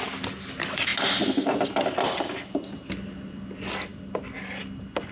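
Stiff cardboard being folded and handled: a quick flurry of crackles and knocks for about the first two and a half seconds, then only a few faint taps.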